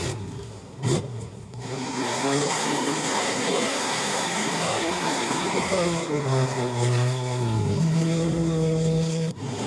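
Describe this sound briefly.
Pickup truck engines revving hard through mud-pit runs, their pitch rising and dropping again and again as the drivers work the throttle.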